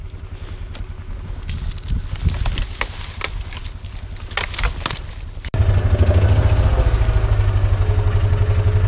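Kawasaki utility vehicle's engine running at idle, with scattered sharp cracks and snaps of sticks and brush. About five and a half seconds in, after a cut, the engine runs louder and steadily, working as the vehicle drives over snow.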